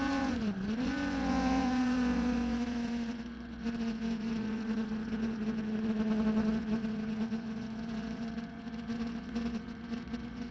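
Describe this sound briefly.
600cc supersport racing motorcycle engine at high revs, heard from a camera mounted on the bike.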